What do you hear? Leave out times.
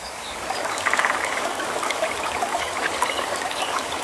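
Mountain stream running down a rocky gully in small waterfalls.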